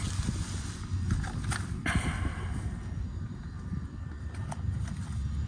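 Footsteps walking across dry grass, uneven soft steps with a couple of sharper rustling clicks about two seconds in, over a steady low rumble.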